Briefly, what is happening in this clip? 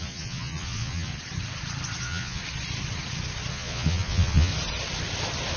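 Outdoor ambience of animal calls.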